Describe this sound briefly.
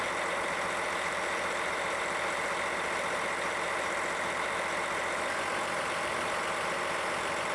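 The 600 HP John Deere diesel engine of a hydrostatically driven boom pump truck running steadily at a constant speed.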